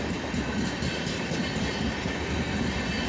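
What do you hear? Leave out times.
Express train's passenger coaches rolling past at speed: a steady rumble of steel wheels on the rails with a clickety-clack over the joints.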